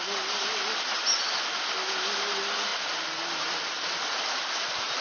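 Steady rain falling on wet ground and pavement, an even hiss. A faint wavering tone comes and goes beneath it.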